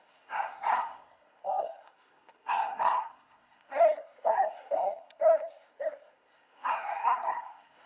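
Toddler imitating a dog, giving about a dozen short, high-pitched barks in clusters, with a quick run of yelps about four seconds in.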